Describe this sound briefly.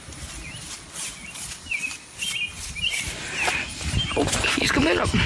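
Footsteps on grass outdoors.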